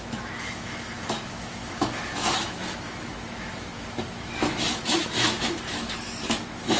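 A baby's hands scratching and rubbing at pieces of tape stuck to a baking tray, in irregular scraping bursts with small clicks, busiest in the second half.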